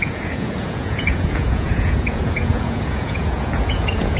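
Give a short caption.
Wind noise on the microphone, a steady low rumble, with scattered short, high chirps from small birds.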